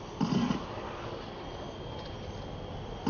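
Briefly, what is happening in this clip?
Electric RC touring cars racing in the distance: faint rising whines of their motors over a steady low generator hum.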